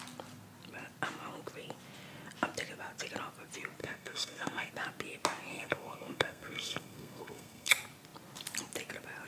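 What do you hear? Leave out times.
Close-miked crinkling and rustling of a paper or plastic food wrapper.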